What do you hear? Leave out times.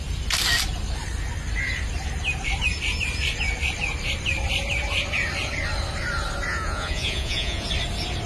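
Birds chirping in quick repeated series over a steady low outdoor hum.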